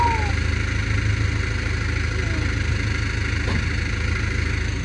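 Tour boat's engine running at a steady idle, a deep even hum under the wash of the water.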